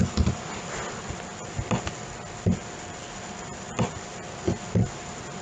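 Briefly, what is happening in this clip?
Typing on a computer keyboard in quick bursts of keystrokes.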